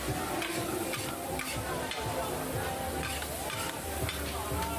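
Pad Thai noodles stir-frying in a hot pan: a steady sizzle, with a utensil clanking and scraping against the metal about ten times.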